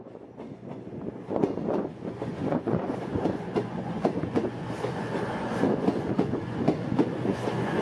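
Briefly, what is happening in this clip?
Virgin Voyager diesel-electric train running past along the platform: a steady low engine hum, with its wheels clicking over rail joints.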